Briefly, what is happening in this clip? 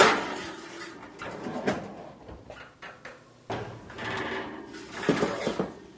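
An oven door being opened and shut and a roasting pan slid in.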